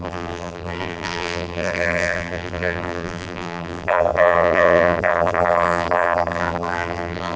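A dog barking about five times in quick succession, starting about halfway through, over low background chatter.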